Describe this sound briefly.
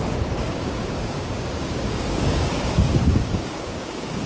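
Hurricane-force wind gusting through trees and palm fronds with wind-driven rain, buffeting the phone's microphone.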